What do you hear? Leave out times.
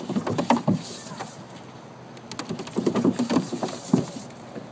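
A small dog's paws scrabbling on a plastic playground slide.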